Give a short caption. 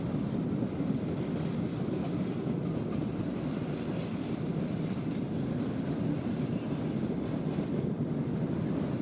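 Freight train of open gondola wagons rolling past, a steady loud rumble and clatter of steel wheels on the rails.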